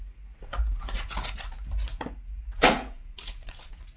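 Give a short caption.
Foil trading-card pack wrapper being torn open and crinkled by hand: irregular crackling rips and rustles, with a few sharper tears.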